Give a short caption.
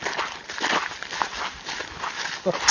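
Footsteps of people walking on sandy ground: a few short, uneven steps, with faint voices.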